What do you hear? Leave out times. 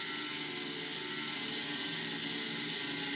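Insects trilling.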